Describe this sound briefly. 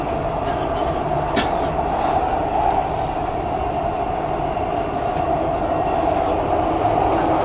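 Dubai Metro train running between stations, heard from inside the carriage.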